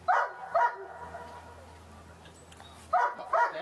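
A dog barking: two sharp barks in quick succession near the start, then a faster run of three or four barks near the end.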